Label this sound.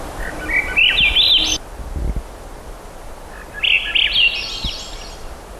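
songbird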